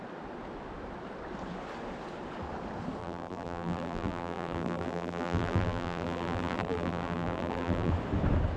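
Rushing stream water with wind rumbling on the microphone. The rumble gets heavier from about halfway through.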